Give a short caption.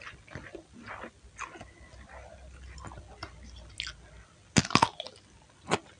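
Close-miked chewing of rice and crunchy raw vegetables.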